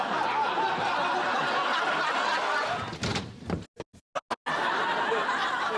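Studio audience laughing, a dense continuous wash of many people's laughter. About four seconds in it breaks off for roughly a second into choppy gaps and short blips, then the laughter resumes.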